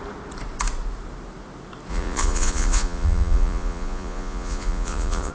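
Computer keyboard keys clicking a few scattered times as code is edited, with one low thump a little past the middle.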